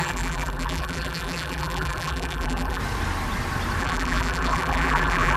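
Steady outdoor background rumble, growing slightly louder toward the end, with a few faint high chirps from small birds.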